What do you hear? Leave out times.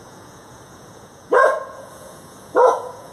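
A dog barking.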